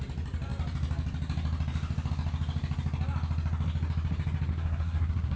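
An engine idling steadily with a fast, even throb, mixed with light clatter of plastic baskets being handled.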